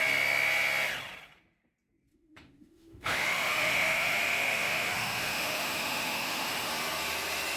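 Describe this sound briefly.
Zenit Profi rotary hammer (perforator) test-run after servicing. A few light clicks.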